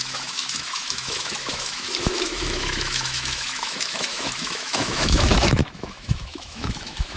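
Water trickling and splashing over rocks in a small creek and waterfall. About five seconds in, a loud low rumble lasts under a second and cuts off sharply, followed by a few knocks.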